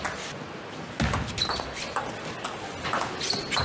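Table tennis rally: a plastic ball clicking sharply off the rackets and the table in a quick back-and-forth, the loudest hit about a second in.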